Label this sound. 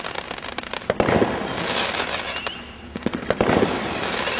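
firework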